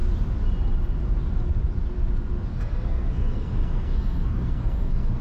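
Street traffic: a steady low rumble of cars going by, with a short knock just before the end.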